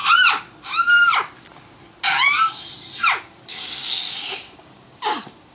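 A series of about five high, meow-like wailing cries, each rising and then falling in pitch, with a breathy, hiss-like stretch about three and a half seconds in.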